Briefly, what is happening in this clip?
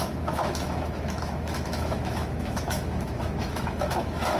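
Taped box packaging being cut and handled.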